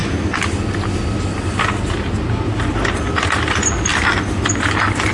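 Steady low hum of a supermarket, with footsteps on a tiled floor and light clicking and clinking that come more often in the second half.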